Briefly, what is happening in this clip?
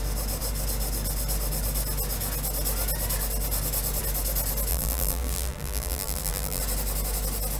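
Pencil lead scratching on paper in quick repeated hatching strokes while a drawing is shaded, over a steady low hum.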